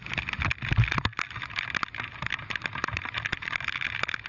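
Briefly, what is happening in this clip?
Wind rushing hard over a helmet-mounted action camera in wingsuit freefall.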